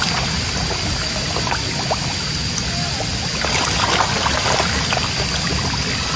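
A dense crowd of feeding catfish churning at the water's surface: continuous sloshing with many small irregular splashes and slaps as the fish break the surface.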